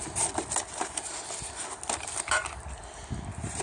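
Handling noise from a cardboard parts box: packing paper rustling and a few light knocks and clicks from the box and parts being moved, over a low rumble.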